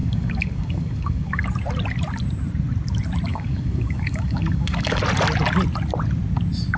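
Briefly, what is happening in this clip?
Water sloshing and splashing around people wading chest-deep.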